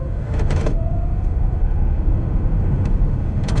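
Electric drive motor of an Xpeng P7 whining and rising in pitch as the car accelerates hard, over steady road and tyre rumble inside the cabin. A couple of short knocks come through, about a second in and near the end.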